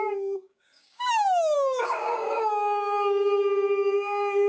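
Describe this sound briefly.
Five-month-old Rhodesian Ridgeback puppy howling in a run of howls. Each howl starts high and slides down to a held lower note.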